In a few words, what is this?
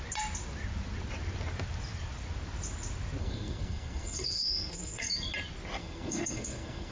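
bird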